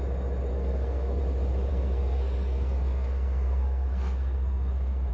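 EMD DE30AC diesel locomotive and its bi-level passenger train running with a steady low rumble as the train draws up at the platform, with a brief hiss about three and a half seconds in.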